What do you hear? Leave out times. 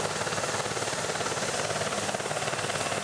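A BK 117 helicopter's turbine and rotor running steadily and loudly.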